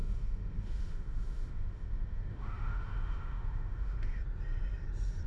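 Steady low rumble of a car driving, heard from inside the cabin. About two seconds in, a faint steady tone joins it for roughly two seconds.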